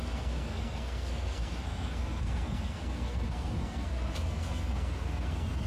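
Steady low rumble of outdoor city ambience.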